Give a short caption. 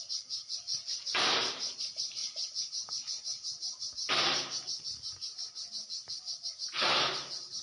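Crickets chirping in a steady, rapid, high-pitched pulse.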